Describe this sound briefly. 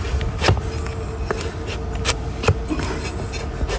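Heavy flat-bladed hoof knife paring an overgrown donkey hoof.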